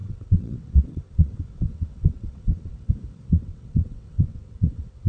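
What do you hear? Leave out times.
Fast heartbeat with strong beats: a regular, unbroken run of low thumps.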